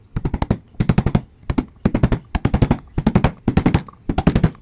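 A hammer strikes a chisel paring out the mortise of a wooden hand-plane body. The blows come in quick clusters of several sharp taps, about two clusters a second.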